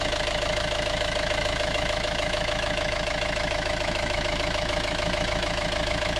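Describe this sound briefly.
Sailing yacht's inboard diesel engine running steadily, heard straight through its open engine compartment under the companionway steps.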